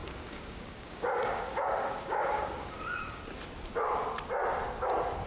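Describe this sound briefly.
Labrador retriever barking during play.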